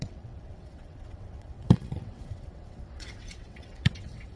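Footballs being kicked: four sharp thuds a second or two apart, the third the loudest, over a steady low rumble.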